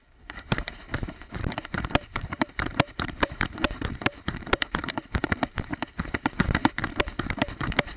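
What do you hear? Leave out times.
Dense crackling and scraping from a camera strapped to a dog's head, rubbing against the dog's fur and the grass as it moves about.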